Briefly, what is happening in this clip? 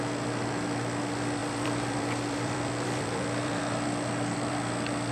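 Small Matsushita hermetic refrigerator-type compressor running with a steady electric hum.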